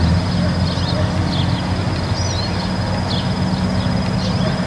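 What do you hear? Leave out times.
Steady low hum of an idling engine.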